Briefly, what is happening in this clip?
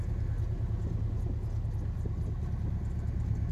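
Cessna 172's four-cylinder piston engine and propeller running, heard from inside the cabin.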